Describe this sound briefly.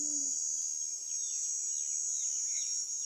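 Steady high-pitched chorus of crickets.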